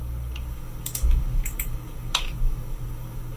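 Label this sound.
computer keyboard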